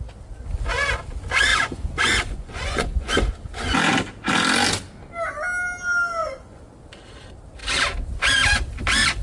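Cordless drill running in about ten short bursts, in two runs with a pause, driving screws into a wooden roof edge. A brief wavering animal call sounds in the pause about halfway.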